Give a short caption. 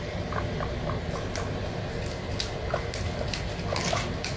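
Guinea pigs chewing, faint irregular crunching and clicking as they nibble dry pellets and corn husk.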